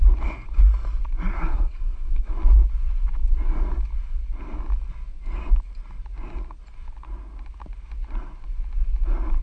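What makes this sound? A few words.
breathing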